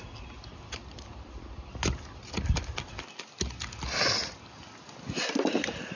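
Scattered knocks and clicks as a knife and a catfish carcass are handled on a wooden tabletop, with a short hissing rush about four seconds in and a brief low pitched sound near the end.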